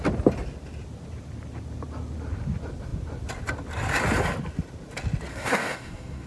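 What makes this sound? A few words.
rake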